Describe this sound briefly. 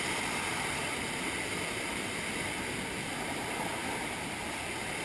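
Sea waves breaking over a rocky shore and water rushing and draining back off the rocks.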